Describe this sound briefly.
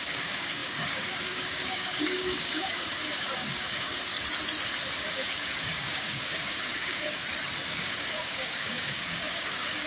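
Park fountain's vertical water jets falling and splashing into the shallow pool below, a steady rush of water noise.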